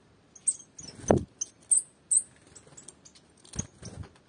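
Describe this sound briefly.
Eurasian nuthatch handling sunflower seeds on a cloth-covered board: irregular light taps, pecks and scrabbling.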